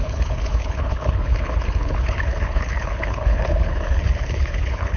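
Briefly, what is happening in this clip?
Water gushing from the open end of a black plastic water supply pipe and splashing onto a flooded trench, with a heavy low rumble underneath.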